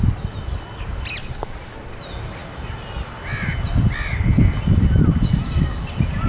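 Birds calling: two short, harsh, arched calls about three and a half and four seconds in, over scattered small high chirps. A low rumble on the microphone is loudest near the start and again around five seconds.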